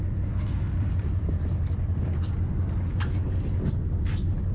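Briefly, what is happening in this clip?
A large charter fishing boat's engine running with a steady low hum.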